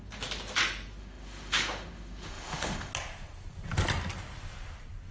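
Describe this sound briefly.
Mimosa Tablemate stroller being folded: its frame and hinges knock and clack several times as it collapses.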